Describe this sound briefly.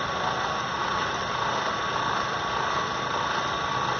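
A steady hum with a constant high tone, of the kind a running engine or machine makes.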